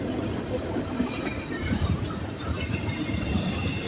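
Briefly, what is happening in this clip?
Double-stack intermodal freight train rolling past: container well cars rumbling and clattering over the rail joints.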